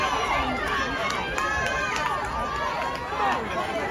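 Track-meet spectators shouting and cheering, many voices overlapping at once.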